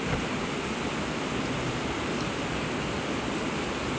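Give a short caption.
Steady rush of flowing water: an even hiss with no distinct events.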